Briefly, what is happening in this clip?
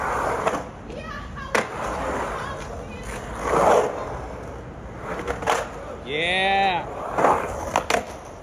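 Skateboard polyurethane wheels rolling over a concrete bowl, a steady rumble broken by several sharp clacks and knocks of the board.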